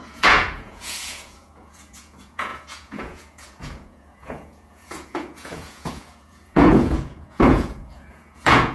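A series of sharp knocks and thuds from work being handled around a miter saw station. There is a loud one about half a second in, a scatter of faint ticks, and four heavier knocks near the end, about a second apart.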